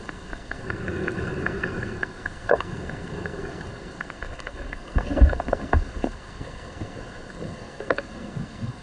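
Underwater sound picked up by a camera while snorkeling: a steady muffled wash with a train of faint, evenly spaced clicks, a sharp knock about three seconds in and another near the end, and low bumps a little after the middle.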